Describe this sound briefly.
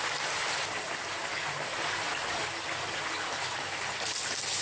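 Tofu blocks deep-frying in hot oil in a pan, a dense steady sizzle and crackle.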